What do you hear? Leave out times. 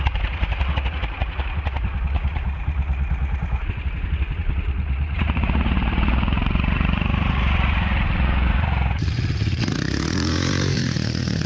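Honda CRF dirt bike's single-cylinder four-stroke engine revving hard and dropping back again and again, with rising surges in pitch. The rider is blipping the throttle to pop the front wheel up into a wheelie.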